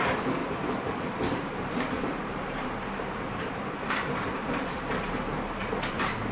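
Curtain being taken down from its rod: the rings scrape and clack along the rod a few times over a steady background noise.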